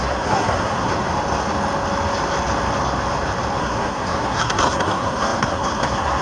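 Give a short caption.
Freight train of tank cars and boxcars rolling past, a steady rumble of steel wheels on the rails.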